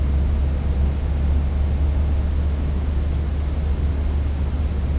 seehausen/uckermark: dorfstraße - the city, the country & me: area of an abandoned recreation home
passing car
the city, the country & me: november 13, 2011